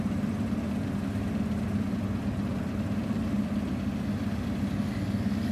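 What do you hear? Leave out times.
Vögele asphalt paver's diesel engine running steadily at close range while it lays the bitumen course.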